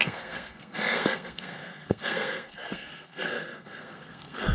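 A person's breathing close to the microphone, about one breath a second.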